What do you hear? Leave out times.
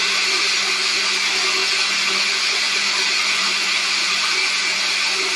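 Countertop blender running steadily on its low setting, with a constant motor hum, mixing a liquid flan batter.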